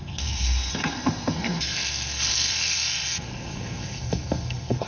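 Food frying in a hot pan: a steady sizzle that cuts off suddenly about three and a half seconds in, with scattered sharp clicks and knocks of metal tongs and utensils against the pan.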